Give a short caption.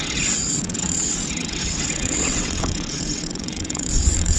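Ultralight spinning reel ticking and whirring as a hooked big trout is played on the line. A low rumble.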